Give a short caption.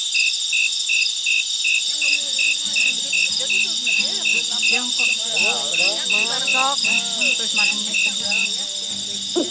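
Night chorus of crickets and other insects: a steady high-pitched shrill.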